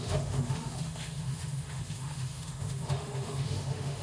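Canned beef loaf bubbling and sputtering at the boil in its open tin over a gas burner flame, a dense crackle over a steady low rumble.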